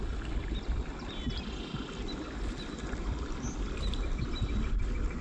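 A kayak moving slowly over calm water: a steady low rumble of wind and water on the hull-mounted microphone, with an occasional faint knock. Faint high bird chirps come through, a short run of them about half a second in and a row of small ticks near the middle.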